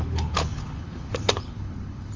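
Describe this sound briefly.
Irregular clicks and knocks of engine parts being handled by hand around the distributor and ignition coil.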